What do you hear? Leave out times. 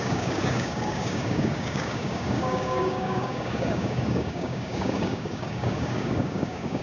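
Steady running rumble of a diesel-hauled passenger train at speed.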